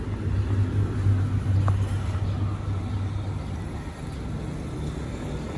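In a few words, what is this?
car engine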